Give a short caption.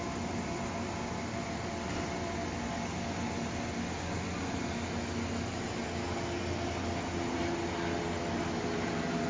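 Amtrak Amfleet passenger cars rolling past close by: a steady rumble of steel wheels on the rails, with a low hum in it that drifts slightly up and down.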